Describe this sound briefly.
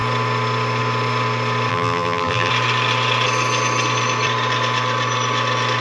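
Metal lathe running steadily, a motor hum with a steady whine, as it turns down aluminium bar stock with a carbide tool.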